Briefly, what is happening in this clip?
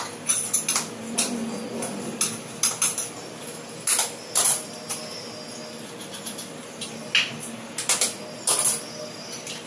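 Irregular clinks and taps of a metal kitchen utensil against metal dishware, a dozen or so sharp strikes, some of them leaving a short ring.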